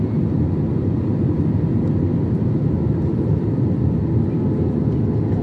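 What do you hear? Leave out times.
Airbus A321-200 cabin noise in flight on approach, heard inside the cabin.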